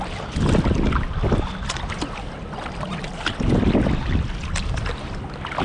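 Water sloshing around a sea kayak at sea, with wind buffeting the microphone; louder surges come about every two to three seconds, and there is a sharp click near the end.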